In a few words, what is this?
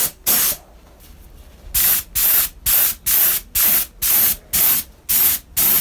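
spray gun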